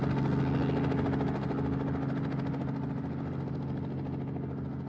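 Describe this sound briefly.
Multirotor camera drone's propellers whirring steadily at close range.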